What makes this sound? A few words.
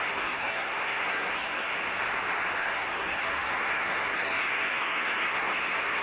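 applause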